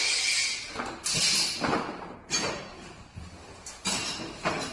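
Sharp knocks and pops from a Honda CR-V's front fender sheet metal being worked in paintless dent repair, about six at irregular intervals.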